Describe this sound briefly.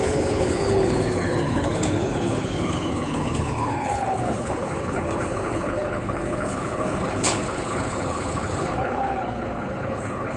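Irisbus Agora L articulated city bus heard from inside the passenger cabin: steady engine and running noise, with a drivetrain whine that falls in pitch as the bus slows.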